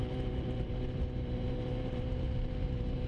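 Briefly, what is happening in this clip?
Sport motorcycle engine holding a steady highway cruise, heard from the bike with wind rush underneath.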